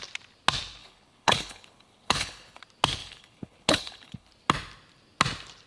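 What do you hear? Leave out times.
Hatchet chopping into a block of wood set on a log chopping block, roughing out a wooden utensil.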